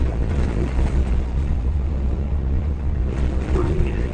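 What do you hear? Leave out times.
Volvo B9TL double-decker bus driving along a wet road, heard from the upper deck: a steady low diesel engine rumble under road and tyre noise.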